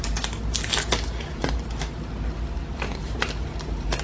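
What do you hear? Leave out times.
Irregular light clicks, taps and crinkles as a cat paws and noses at crumpled scraps of tape on a desk.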